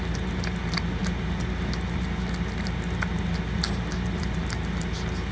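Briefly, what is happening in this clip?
Small wet clicks and smacks from a Maltese mother licking and cleaning her newborn puppy, scattered and irregular, over a steady low hum.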